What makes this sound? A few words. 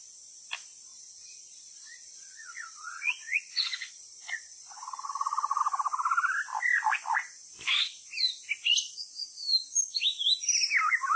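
songbird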